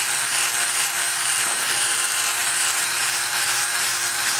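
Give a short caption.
Philips OneBlade electric trimmer-shaver running steadily, its oscillating blade buzzing as it cuts through foam-lathered stubble, with a barbershop-like sound.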